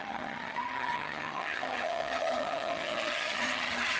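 A car's spinning tyres squealing loudly over its running engine, swelling to their loudest about one and a half seconds in and easing off near the end.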